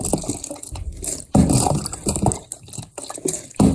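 Plastic water bottle, partly filled with water, being flipped and knocking down onto a hard surface: a sharp thud about one and a half seconds in, a lighter knock a second later and another sharp thud near the end, with water sloshing and plastic crinkling in between.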